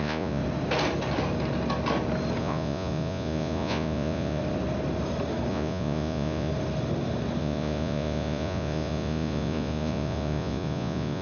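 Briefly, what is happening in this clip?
SANY mini excavator's diesel engine running steadily under load, with a steady hydraulic whine as the arm digs and swings.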